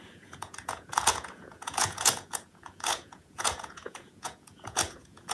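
Megaminx puzzle's faces being turned by hand in quick succession through an algorithm: a run of uneven plastic clicks and clacks, about two turns a second.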